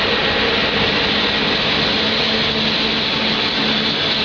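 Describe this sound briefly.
A passing train's wheels rolling steadily on the rails.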